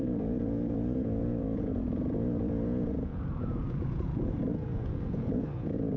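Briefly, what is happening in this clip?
KTM 300 XC-W Six Days single-cylinder two-stroke dirt bike engine revving up and down while ridden over rough trail.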